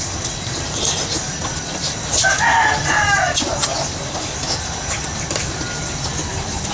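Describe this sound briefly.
Spoon clicking against a plate and teeth while eating noodle and meatball soup, with chickens clucking in the background.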